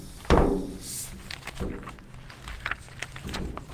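Pages of a paper Lego instruction booklet being handled and flipped, with scattered light taps and rustles and one louder thump about half a second in.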